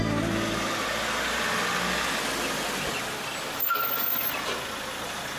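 A Mahindra Scorpio SUV's engine runs as a low rumble under street noise, and the rumble drops away about three seconds in. A brief high squeal comes just before four seconds in.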